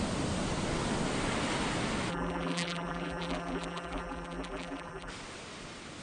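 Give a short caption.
Ocean surf.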